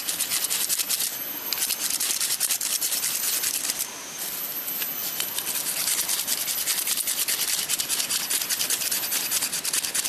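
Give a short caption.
Knife spine scraped fast and repeatedly down a ferrocerium fire-starter rod, a dense rasping run with two brief pauses, throwing sparks into tinder until it smokes.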